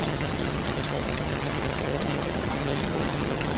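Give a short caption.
Steady rain falling.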